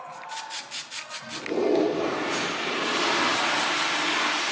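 Aerosol spray can used on hair: a run of quick clicks, then a sharp click about two seconds in as the nozzle is pressed and a steady hiss of spray.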